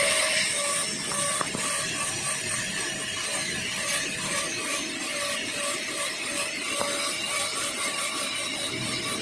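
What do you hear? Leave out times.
High-speed air-turbine dental handpiece running with a steady high whine as its bur grinds down the lingual cusps of a plastic typodont molar, reducing the biting surface for a full metal crown.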